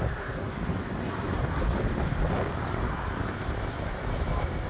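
Wind noise on the microphone over a Subaru Crosstrek driving past on a dirt track, its engine and tyres blended into a steady, even noise.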